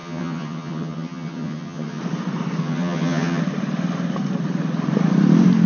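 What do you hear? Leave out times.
A small boat's engine running steadily, with sea and wind noise on the microphone and a couple of brief splashes or knocks.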